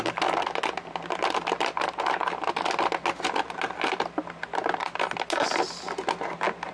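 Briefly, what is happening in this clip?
Plastic toy packaging being handled and pushed apart: dense, rapid crinkling and clicking of the figure's plastic blister bubble.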